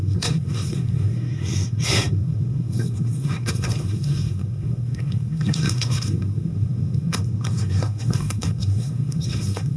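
Light plastic rustling and scattered sharp clicks of trading cards being handled in clear plastic sleeves and rigid toploaders, over a steady low hum.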